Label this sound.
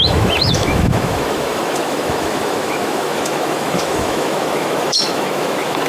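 songbird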